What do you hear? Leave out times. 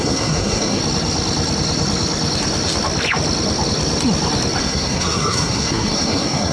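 Steady high-pitched drone of insects, unbroken throughout, over a faint low hum. A few light clicks and knocks are scattered through it.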